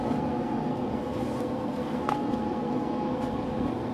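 Steady machine hum and fan whir from the running welder and fan, holding several constant tones, with one faint click a little past the middle.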